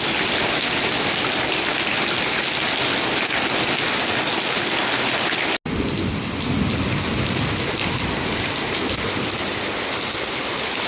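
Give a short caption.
Heavy rain pouring steadily, drops pattering densely on surfaces.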